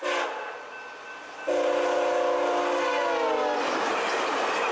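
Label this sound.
train horn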